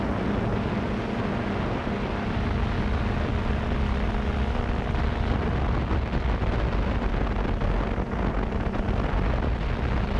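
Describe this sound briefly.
Model aircraft's motor and propeller running steadily at high power, heard close up with wind rushing over the microphone.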